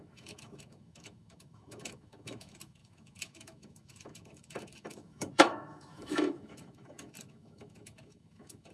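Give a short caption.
Hand tools and metal parts clicking, clinking and rattling in an engine bay as the spark plugs of a 351 Windsor V8 are changed, with a few sharper metallic knocks.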